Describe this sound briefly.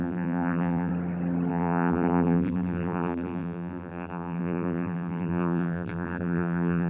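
A motor's steady drone, holding one pitch throughout, with a few faint clicks over it.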